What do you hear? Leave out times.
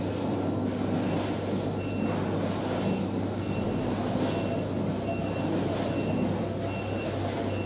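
Brussels sprout packing line running steadily: conveyor belts and bagging machinery with a constant low hum.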